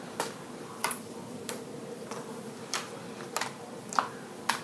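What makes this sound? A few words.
slime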